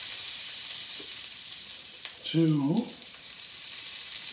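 Butter and canola oil sizzling steadily in a hot cast-iron skillet as the butter melts, the fat heating for a roux.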